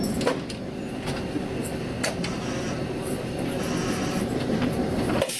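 Cab ambience of a Kumamoto Electric Railway 5000-series electric railcar: a steady running rumble with scattered sharp clicks. The low rumble drops away shortly before the end.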